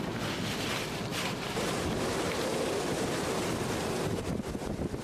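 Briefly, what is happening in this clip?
Hurricane-force wind with driving rain, buffeting the microphone in uneven gusts.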